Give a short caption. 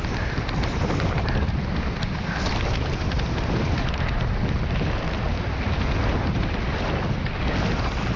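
Wind buffeting the microphone over the rumble of a mountain bike riding fast down a downhill trail, with many short knocks and rattles from the bike over the ground.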